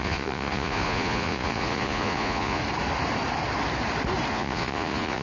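Steady rush of water running into a stone-lined fishing pond, with one short sharp click about four seconds in.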